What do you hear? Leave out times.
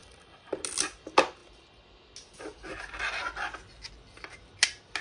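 Hands handling a 3D-printed plastic glasses frame.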